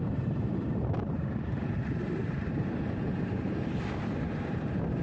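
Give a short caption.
Motorcycle on the move at a steady pace, its engine and the rush of the ride loud and even.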